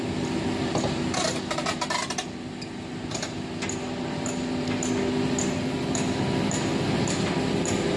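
Hitachi hydraulic excavator's diesel engine running steadily under load while its boom holds up a truck's tilted cab. A quick run of metal knocks comes about one and a half seconds in, then a light, regular clinking about twice a second.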